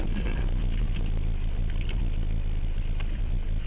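A car driving on a rough gravel road, heard from inside the cabin: a loud, steady low rumble of engine and tyres.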